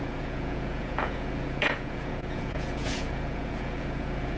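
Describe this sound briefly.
Ceramic mug and metal spoon clinking over a steady electrical hum.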